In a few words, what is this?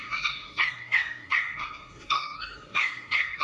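dog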